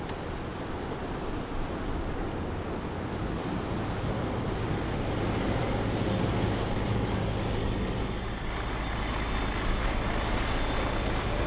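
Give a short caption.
Sherp amphibious vehicle's diesel engine running steadily as its huge tyres churn through water, with continuous splashing and spray.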